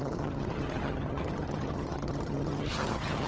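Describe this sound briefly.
A vehicle on the road.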